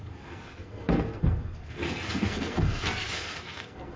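Clear plastic bag wrapping crinkling and rustling as bottles are unpacked from a cardboard box, with a sharp knock about a second in and a smaller one near the end.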